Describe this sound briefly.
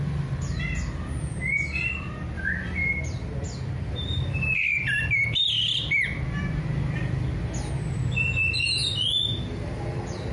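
Orange-headed thrush singing: a varied run of clear whistled phrases and fast trills, one phrase after another with short pauses, over a steady low hum.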